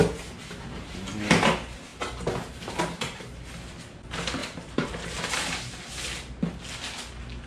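Cardboard boxes being handled and opened: several knocks and scrapes of cardboard, the loudest about one and a half seconds in, then rustling of paper and plastic packing pulled from a small box.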